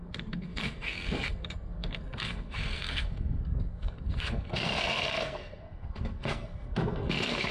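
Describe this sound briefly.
Power tool running in about six short bursts, each one winding up in pitch, spinning the lug nuts off a race car's wheels. The last two bursts are the loudest.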